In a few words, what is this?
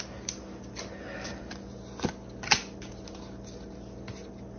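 booster pack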